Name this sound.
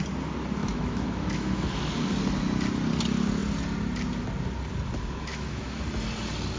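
vehicle engine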